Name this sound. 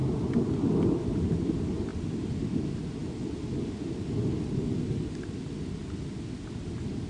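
thunder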